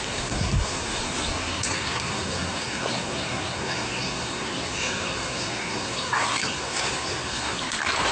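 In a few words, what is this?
water splashing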